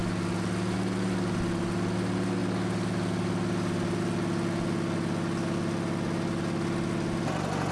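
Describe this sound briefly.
MTD 995 series garden tractor engine running steadily while driving a Kwik-Way front loader, its note shifting a few times.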